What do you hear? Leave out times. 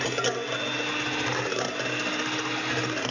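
Electric hand mixer whisking egg whites in a stainless steel bowl, a steady motor whine with the beaters whipping the whites to a foam.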